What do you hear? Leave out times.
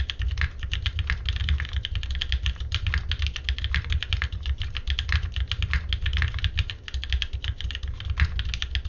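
Fast, continuous typing on a Rama Works Thermal SEQ2 mechanical keyboard fitted with NovelKeys Cream switches, GMK Umbra keycaps and an aluminium plate with Poron pads.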